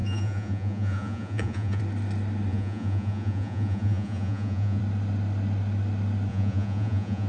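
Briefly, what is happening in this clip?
Induction hob running at high power under a pan of oil: a steady electrical hum with fan noise.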